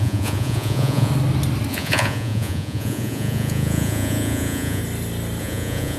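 A low, steady motor hum, with a few light clicks, one clearer about one and a half seconds in.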